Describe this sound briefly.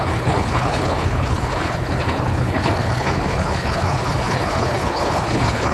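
Bass boat outboard motor idling low and steady as the boat creeps in to the dock.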